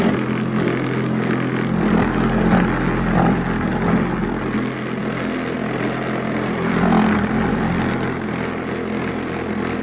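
Homemade electric pool ball polisher running with a steady motor hum. A full set of pool balls rolls and clatters around the carpet-lined bowl, its spinning and oscillating motion driving them.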